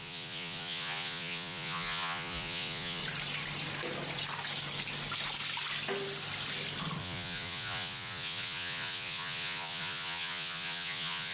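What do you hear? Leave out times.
Water spraying from a handheld shower head onto wet hair and splashing into a bathtub, a steady even rush over a low steady hum.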